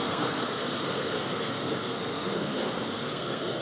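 Steady, even hiss of outdoor background noise with no distinct events.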